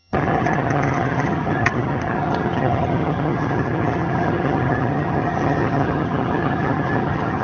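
Loud, steady mechanical hum: a low drone with a few fixed tones above it, cutting in just after the start and cutting off abruptly near the end.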